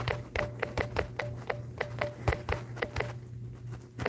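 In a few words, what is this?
phone typing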